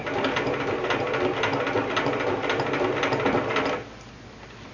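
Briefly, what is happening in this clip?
Bernina 1080 Special sewing machine fitted with a walking foot, stitching fabric.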